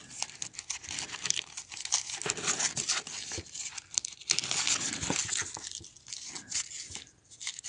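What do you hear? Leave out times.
Thin foil wrapper of a Hershey's dark chocolate Kiss being picked open and unwrapped by hand: irregular crinkling and crackling foil with small tearing sounds.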